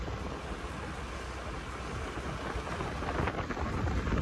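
Wind rumbling on the microphone of a moving vehicle, over steady road and traffic noise. It grows louder near the end.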